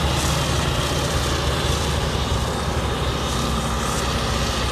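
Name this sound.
forage harvester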